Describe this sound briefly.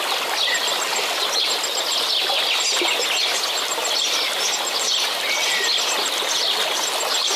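Several songbirds chirping and singing over one another, a dense, constant twittering of short high notes and trills, over a steady background rush.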